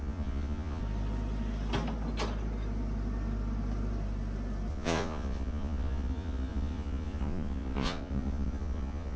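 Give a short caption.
Caterpillar 312C hydraulic excavator's diesel engine running steadily under load as it digs and spreads loose soil, with several sharp clanks from the bucket and arm linkage.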